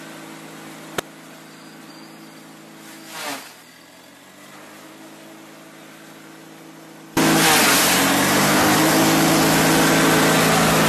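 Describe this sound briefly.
Grass chopper (chaff cutter) running with a steady hum.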